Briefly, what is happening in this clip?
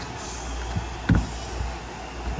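Chef's knife cutting through an orange and knocking on a wooden cutting board.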